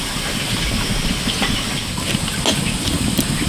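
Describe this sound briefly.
Snails grilling in their shells on a wire rack over a wood fire: a steady low hiss and rumble.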